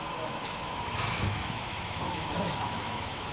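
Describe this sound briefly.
Metal tongs clicking and scraping against stainless-steel bowls as portions of seasoned vegetables are picked up and dropped into a mixing bowl, with scattered sharp clinks over a steady background hubbub of voices and market noise.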